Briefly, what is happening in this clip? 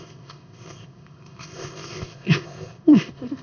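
A person slurping hot instant ramen noodles in a few breathy draws.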